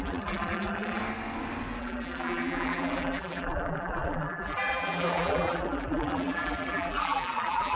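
Sports car engine revving as it accelerates, then tyres squealing through a skid, loudest about five seconds in. A drawn-out tyre squeal near the end cuts off suddenly.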